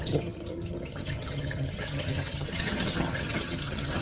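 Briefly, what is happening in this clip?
Milk poured from an aluminium pot through a plastic sieve, splashing steadily into a plastic tub below. A few light handling knocks come first.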